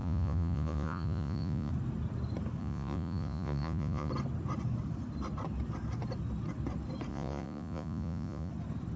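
Steady high-pitched insect trill, unbroken, over a low rumble of wind or handling noise with a few faint clicks.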